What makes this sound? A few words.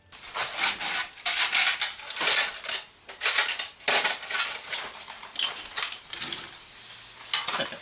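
nails and screws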